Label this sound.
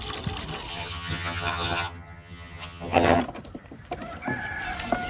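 running water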